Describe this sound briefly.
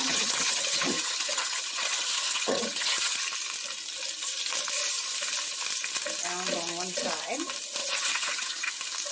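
Potatoes frying in a pan with a steady sizzle, while a spatula stirs them and scrapes the pan now and then.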